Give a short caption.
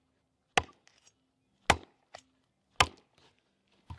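Heavy chopping knife with a quarter-inch-thick 1095 carbon steel blade (TOPS El Chete) chopping into a log.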